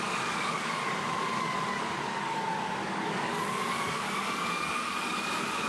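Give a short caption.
Diesel-electric mining haul truck's electric (dynamic) retarding brakes working, heard from the cab: a loud rush of air with a whine that sinks in pitch and climbs back.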